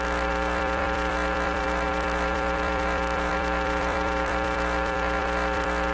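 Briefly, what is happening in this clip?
Steady electrical hum, a stack of unchanging tones with faint hiss, on the audio of a sewer pipe inspection camera system.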